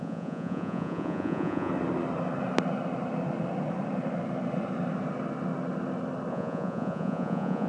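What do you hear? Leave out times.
Radio-controlled scale EC 135 helicopter's JetCat PHT 3 turbine running with its main rotor and fenestron, a steady whine and rotor noise that grows louder as the helicopter comes in low and close.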